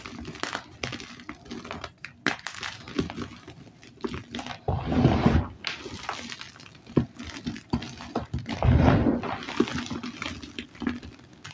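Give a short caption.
Blocks of dyed gym chalk crushed and crumbled between the fingers: dense, irregular crunching and crackling.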